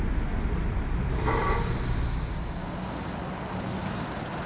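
Car engine running with a low rumble that drops away a little over halfway through.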